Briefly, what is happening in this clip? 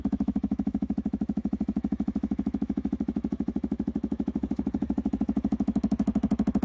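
A motorcycle engine running close by with a loud, fast, even exhaust beat.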